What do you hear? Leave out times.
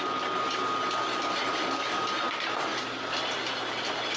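An old noodle-making machine running: its dough-sheeting rollers and drive clatter steadily.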